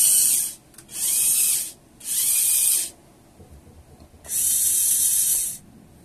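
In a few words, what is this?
toy motor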